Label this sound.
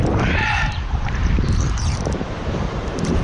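wind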